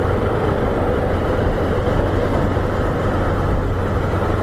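Honda CG 160 Start motorcycle's single-cylinder four-stroke engine running steadily while cruising at about 35 km/h, an even hum with road noise.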